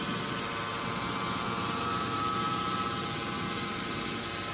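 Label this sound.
hydraulic baler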